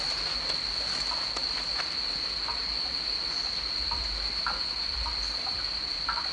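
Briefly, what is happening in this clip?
Night forest ambience: an insect calling in one steady high note, with soft scattered rustles and ticks of a grey fox moving through dry leaf litter.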